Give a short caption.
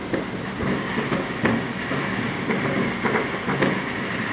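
New Year fireworks and firecrackers going off all around: steady crackling and popping.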